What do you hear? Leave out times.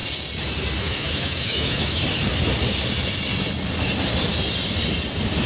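Freight train of boxcars and tank cars rolling past: a steady rumble of wheels on rail, with high-pitched wheel squeal coming and going and a clacking of wheels over the rails.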